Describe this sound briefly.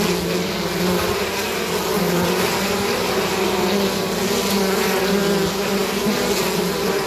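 Carpathian honeybees buzzing at a hive entrance.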